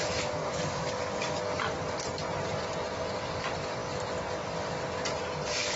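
Domestic pigeons pecking seed off stony ground: faint, irregular light taps and ticks, a little louder about one and a half seconds in and around five and a half seconds in, over a steady low hum.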